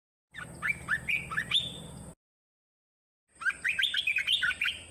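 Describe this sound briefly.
Olive-winged bulbul singing.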